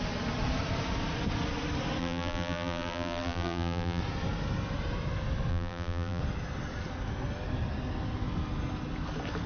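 Wind rumbling on the microphone over a steady, even-pitched motor hum.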